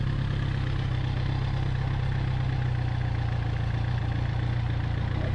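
Suzuki GSX-R 1000's inline-four engine running steadily at low revs, with no revving.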